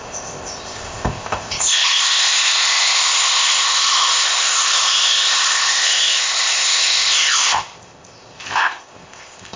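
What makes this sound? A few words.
circular saw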